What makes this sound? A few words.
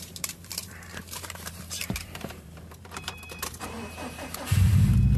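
car engine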